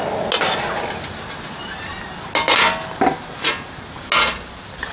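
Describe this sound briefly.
Metal spatula scraping and knocking against a steel wok at irregular intervals as pig tails are stirred in a sizzling sauce.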